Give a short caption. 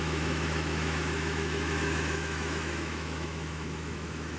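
Toro Reelmaster 5200D mower's diesel engine idling steadily.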